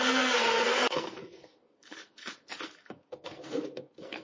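NutriBullet blender motor running steadily, blending a frozen-vegetable smoothie, then stopping abruptly about a second in. A series of light, irregular clicks and knocks follows as the blender cup is handled on the base.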